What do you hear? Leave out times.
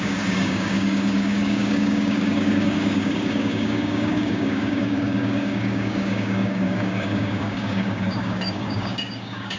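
A car engine idling steadily.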